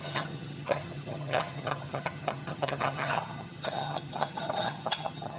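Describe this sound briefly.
Irregular metallic clicks, clinks and scrapes of a wrench and parts being worked on the crankshaft end of a Subaru Robin 9 hp engine while the torque converter is fitted.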